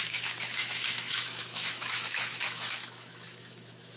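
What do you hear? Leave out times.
Plastic Ice Cream Magic ice-cream maker shaken hard by hand, the half-melted ice and salt inside rattling and sloshing in a rapid, continuous racket.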